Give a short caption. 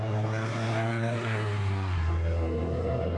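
Jet engines of an Airbus A321 airliner on the runway.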